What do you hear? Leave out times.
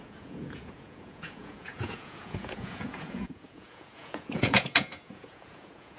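Plastic pet carrier knocked and rattled as it is handled: scattered knocks.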